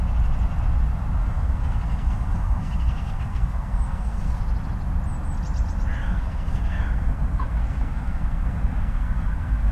Moorlinse, Berlin Buch - near the pond, ambience
11:19 Moorlinse, Berlin Buch
Deutschland, December 2020